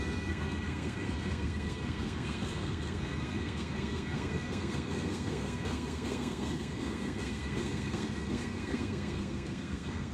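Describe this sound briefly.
Freight cars of a long manifest train rolling through a grade crossing: steady rumble of steel wheels on the rails with clacking over the joints. A steady high-pitched tone sits over it.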